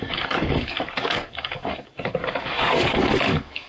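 Plastic Scalextric track sections clattering and knocking together as they are rummaged through and lifted out of a case, with the loudest burst of handling about two to three seconds in.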